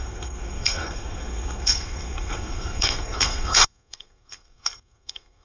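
Hard plastic clacks of Rubik's cubes in the hands as they are juggled and turned: single sharp clicks about a second apart, then three in quick succession about three and a half seconds in. After that, only a few faint ticks.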